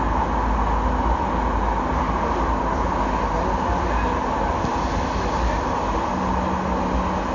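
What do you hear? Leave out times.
MUNI light rail train running through a subway tunnel, heard from the cab: a steady rumble of wheels on rail.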